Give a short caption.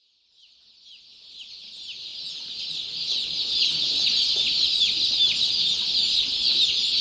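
A crowd of baby chicks peeping, a dense mass of high, quick chirps.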